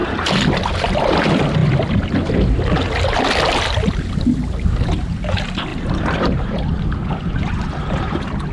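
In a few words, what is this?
water splashing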